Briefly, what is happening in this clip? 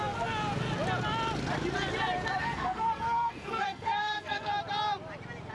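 Several people talking over a steady noisy din.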